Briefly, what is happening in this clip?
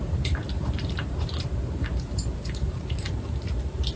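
A dog chewing with wet smacking noises: faint, irregular clicks of its mouth opening and closing, in quick succession.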